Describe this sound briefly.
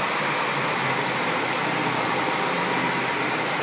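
Holden Clubsport V8 idling and running at low revs on the chassis dyno.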